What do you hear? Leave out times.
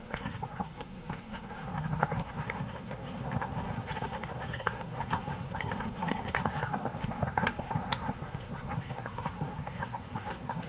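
Soy milk with oats and sweet potato slices simmering in a stainless steel saucepan: a steady patter of small bubbling pops, with wooden chopsticks now and then scraping and tapping in the pot.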